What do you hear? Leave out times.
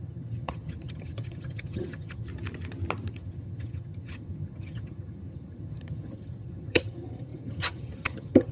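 Plastic spatula stirring and scraping a wet slime mixture in a plastic bowl: sticky clicks, crackles and squelches.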